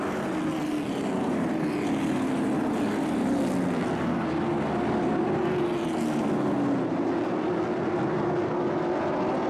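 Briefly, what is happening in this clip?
Engines of a pack of race trucks running at racing speed on a paved oval. The engine note repeatedly falls and rises again in long swells.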